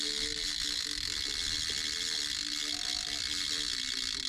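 Conventional shark reel in free spool with its clicker on, ratcheting steadily in a fast buzz as line pays out: a shark is swimming off with the bait before the hook is set.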